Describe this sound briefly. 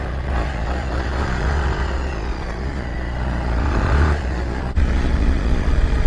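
Motorcycle engine starting and pulling away over gravel.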